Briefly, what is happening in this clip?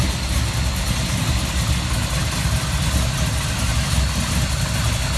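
Supercharged Dodge Dakota race truck's engine idling steadily and loudly.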